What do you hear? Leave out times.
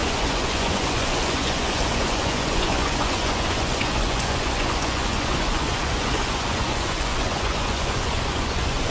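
Steady rain falling, an even hiss without rises and falls.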